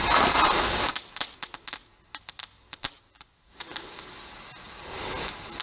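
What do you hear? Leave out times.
A small firework going off on the ground.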